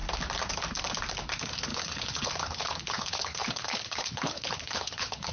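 A group of children clapping their hands together, a fast, uneven patter of many claps like applause.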